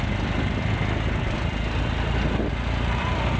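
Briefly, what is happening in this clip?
Small motorcycle engine running steadily as the bike rides along a road.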